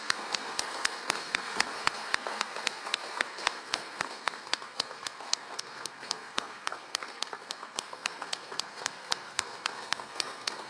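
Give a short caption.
Audience applauding at length, with one nearby pair of hands standing out as sharp, evenly spaced claps.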